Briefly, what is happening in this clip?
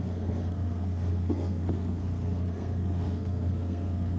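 Steady low hum of background noise, with a few faint taps scattered through it.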